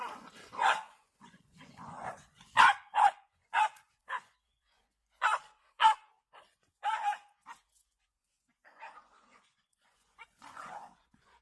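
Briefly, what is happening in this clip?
Dogs at rough play: growling and snarling in long stretches.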